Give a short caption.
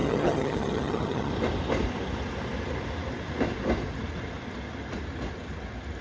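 JR Hokkaido KiHa 40 diesel railcar passing, its engine running and its wheels clacking over the rail joints.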